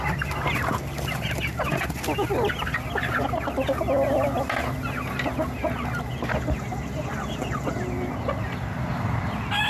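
A flock of chickens clucking as they pour out of an opened coop, with many short, scattered calls. A louder call begins near the end.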